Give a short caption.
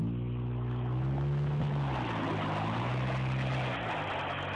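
2001 Honda Civic coupe EX's 1.7-litre four-cylinder engine revving.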